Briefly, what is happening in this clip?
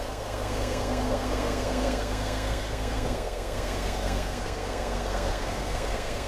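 BMW R1250 GS Rallye's boxer-twin engine running at a steady road cruise, over a steady rush of wind and road noise.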